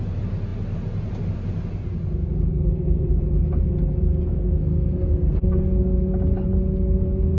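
A bus's engine and road rumble heard from inside the cabin: a loud, steady low rumble, with a steady engine hum coming in about two and a half seconds in as the bus travels along.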